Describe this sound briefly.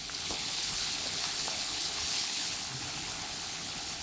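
Diced onions sizzling in hot olive oil and butter in a stainless steel pot while being stirred with a wooden spoon.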